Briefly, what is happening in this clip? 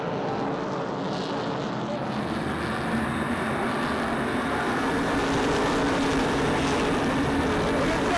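SK Modified race cars' V8 engines running at racing speed on a short oval, heard both from the track side and close up through an in-car camera.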